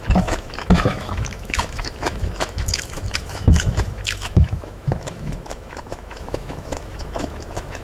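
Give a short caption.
Close-miked chewing and mouth smacks of a mouthful of tahu tek, soft fried tofu and bean sprouts in thick peanut sauce.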